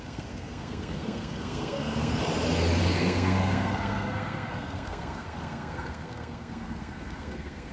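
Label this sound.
car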